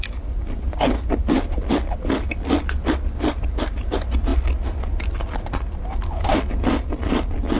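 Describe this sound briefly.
Plastic wrapper crinkling as an individually packed black sesame taosu shortbread cookie is opened.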